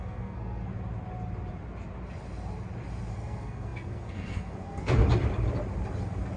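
Hankyu 8000 series electric train standing still, a steady low hum from its equipment. About five seconds in comes a sudden, loud, short burst of noise.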